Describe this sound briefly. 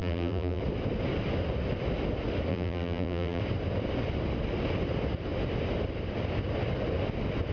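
Motorcycle riding at steady highway speed: a constant rush of wind buffeting the microphone over the low engine and road noise.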